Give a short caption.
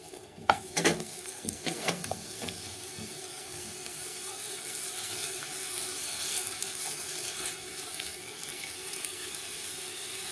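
Minced meat frying in oil in a pot, the sizzle growing steadily louder. A wooden spoon stirs it, with scattered knocks and scrapes against the pot.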